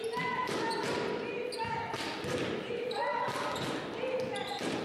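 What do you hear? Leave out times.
Basketball game play in a sports hall: the ball bouncing, with short high squeaks and calls echoing around the hall.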